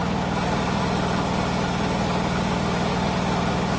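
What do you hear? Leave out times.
Hotpoint washing machines on a spin-only cycle, drums spinning at high speed, up to 1200 rpm: a steady hum of motors and drums.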